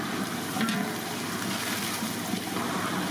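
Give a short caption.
Dried red chillies and green chillies frying in hot oil in a large aluminium pot, a steady sizzle as a long-handled ladle stirs them, with a few knocks of the ladle against the pot.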